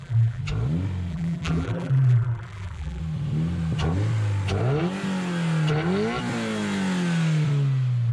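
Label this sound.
car engine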